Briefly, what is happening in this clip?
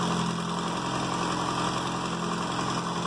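Truck engine idling steadily, its exhaust let out through a long flexible corrugated hose clamped to the tailpipe and run up over the cab roof as a homemade exhaust stack.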